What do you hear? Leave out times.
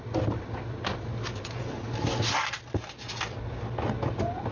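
A plastic storage tub's snap-on lid pressed shut, with sharp clicks and taps as containers are handled.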